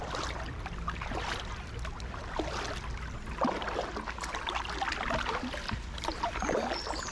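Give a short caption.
Kayak paddle dipping and pulling through calm river water, with splashes and drips off the blades, and a few bird chirps.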